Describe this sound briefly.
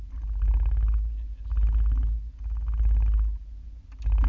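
A man talking in short phrases over a heavy, steady low rumble of wind on the microphone.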